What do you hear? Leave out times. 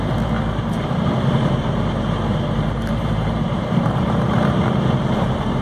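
Scania OmniCity CN270UB city bus under way, heard from inside: the diesel engine runs with a steady low drone over road and cabin noise.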